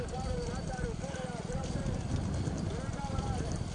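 Bullock-cart race: racing bullocks' hooves clattering on the tarmac as men shout repeated calls to urge them on, over the low steady running of motorcycles following the carts.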